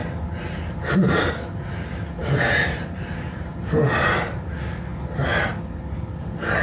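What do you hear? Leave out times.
A man breathing hard from exertion during a dumbbell set.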